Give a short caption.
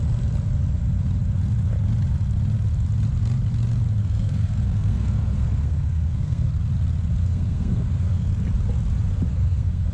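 Steady low rumble of a long stream of motorcycles riding past, mixed with passing car traffic, with no break.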